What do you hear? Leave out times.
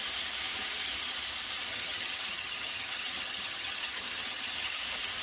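Pork medallions and apple pieces frying in sweet chilli sauce in a pan on a portable gas stove.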